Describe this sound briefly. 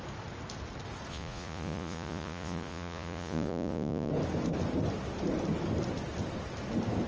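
Steady rain during a thunderstorm.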